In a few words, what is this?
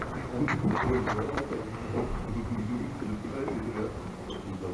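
draughts game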